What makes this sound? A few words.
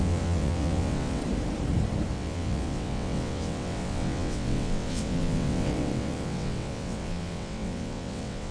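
thunderstorm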